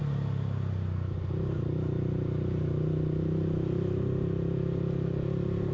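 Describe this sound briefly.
Yamaha R15M's 155 cc single-cylinder engine heard on board at low road speed, its note rising and falling with the throttle.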